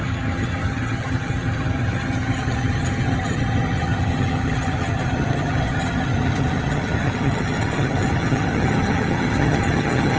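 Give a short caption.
Yanmar rice combine harvester's diesel engine running steadily while it cuts, a constant low drone that grows gradually louder as the machine comes closer.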